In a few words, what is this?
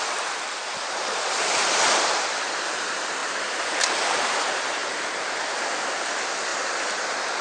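ocean waves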